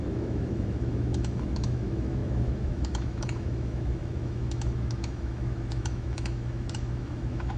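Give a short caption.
Scattered, irregular clicking of a computer mouse and keyboard, over a steady low hum.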